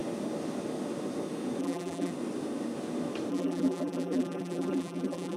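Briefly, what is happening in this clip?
Hydraulic forging press running steadily as its dies squeeze a red-hot steel sword blade, with a few sharp clicks.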